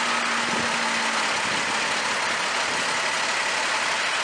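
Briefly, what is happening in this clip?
Fire engine idling steadily amid street traffic noise.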